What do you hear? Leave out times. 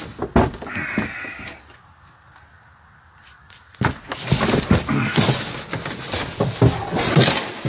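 Footsteps and knocks on old, weak wooden floorboards: irregular thumps and clunks.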